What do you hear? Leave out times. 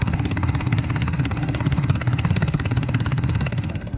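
Engine of a small wooden motorboat running under way.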